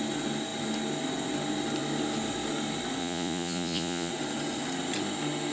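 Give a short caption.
A steady hum with several low tones, like a small motor, with a few faint light clicks over it.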